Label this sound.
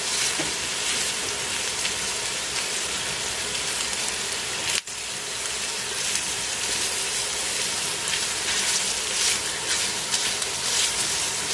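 frying food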